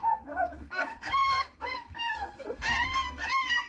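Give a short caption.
Young puppies whining and yelping in short, high-pitched, rising-and-falling calls, one after another almost without a break.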